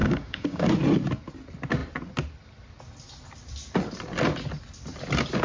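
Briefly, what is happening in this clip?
Plastic food storage containers being set down and pushed into place on a kitchen cabinet shelf: a series of irregular hollow knocks and thunks, some coming in quick clusters.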